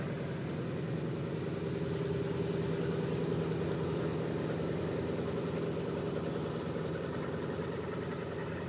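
Boeing B-17G Flying Fortress's Wright R-1820 Cyclone nine-cylinder radial engines running at low power, a steady, loud drone that swells a little in the middle and eases slightly near the end.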